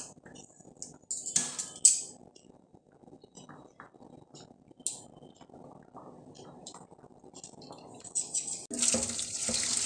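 Metal utensil clinking against a steel cooking pot, two sharp clinks about one and a half seconds in, over a low wet rustle. About eight and a half seconds in, the starchy cooking water of parboiled basmati rice starts pouring from the pot into a stainless-steel sink, a sudden steady rush of splashing water.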